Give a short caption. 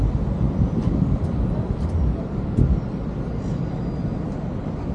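Steady city traffic noise of an open urban square, a continuous low rumble from passing vehicles.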